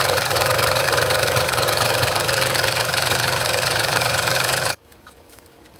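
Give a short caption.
Scroll saw running, its blade cutting a wooden ring blank along a pattern line: a steady machine hum.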